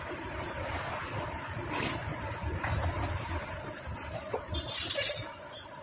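Metal hand tools clicking and clinking against a Bajaj Pulsar 150 engine during assembly: a few single clicks, then a quick rattle of metal clinks about five seconds in, the loudest sound.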